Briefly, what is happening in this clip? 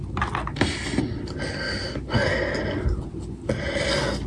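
Hard-boiled eggshells being cracked and peeled off by hand, with scattered faint crackles and sharper crunches of shell.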